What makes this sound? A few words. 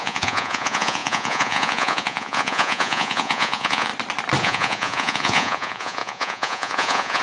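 fireworks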